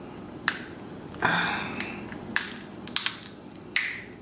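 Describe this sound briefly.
Close-up eating of a seafood boil: irregular sharp lip-smacking clicks and chewing.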